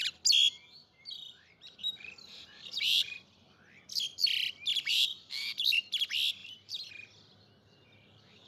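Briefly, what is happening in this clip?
Pied myna (Asian pied starling) singing in bouts of quick, varied whistles and chattering notes.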